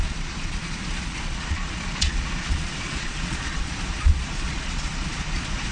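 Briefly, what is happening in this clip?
Hail mixed with rain pelting a wooden deck: a steady hiss with a few sharp ticks of hailstones striking.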